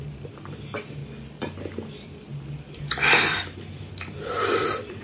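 A person drinking a carbonated orange-mango drink from a bottle: faint swallowing clicks, then two short breathy exhales as the bottle comes down, the fizz catching in the throat.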